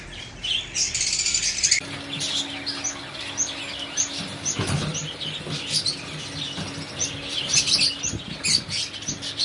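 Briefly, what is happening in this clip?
Many lovebirds chirping and chattering in high, rapid calls.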